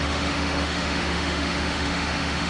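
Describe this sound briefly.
Steady hum and hiss of a running electric fan, with a thin, constant high whine over it.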